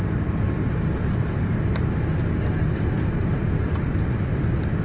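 Steady low rumble of airflow and engines inside the cabin of a Boeing 787-9 airliner descending on approach, heard from a window seat.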